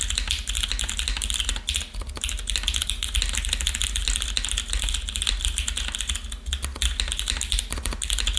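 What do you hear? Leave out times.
Fast, continuous typing on a Kei R1 custom mechanical keyboard fitted with lubed, filmed Ergo Clear tactile switches on a polycarbonate plate. The keystrokes clack in a dense stream.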